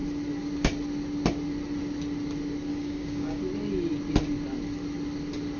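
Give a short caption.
Forge blower running with a steady motor hum, forcing air into a blacksmith's forge fire.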